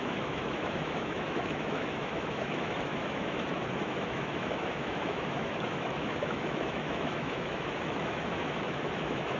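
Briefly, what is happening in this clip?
Shallow mountain river running over rocks and boulders: a steady rush and splash of water over small cascades.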